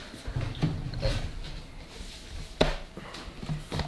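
Kitchen movement noises: shuffling, rustling and several knocks, with one sharp knock just before three seconds in.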